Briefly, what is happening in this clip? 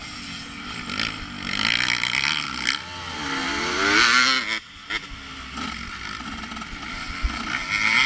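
Off-road motorcycle engine revving hard, its pitch rising and falling again and again, under a rushing noise with occasional sharp knocks.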